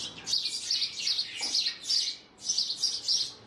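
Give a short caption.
Sparrows chirping at a nest box.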